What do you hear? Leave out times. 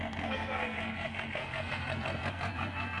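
Tracked hydraulic excavator's diesel engine running steadily, its pitch and load shifting a few times, with several sharp knocks over the hum.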